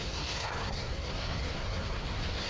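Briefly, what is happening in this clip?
Footsteps and rustling through tall grass and leafy brush.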